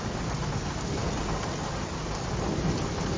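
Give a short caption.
Steady rain.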